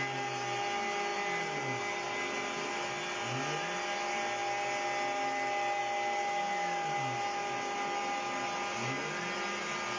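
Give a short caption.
Router spindle on a CNC router running steadily with a high whine as it cuts a shallow pocket, with the dust collector drawing through the hose.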